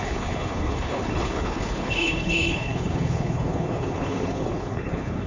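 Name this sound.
road traffic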